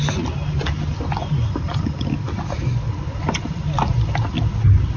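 English bulldog licking and gnawing a homemade dog ice cream cone on the ground: wet mouth clicks and lapping over the dog's steady breathing, with one loud low thump about five seconds in.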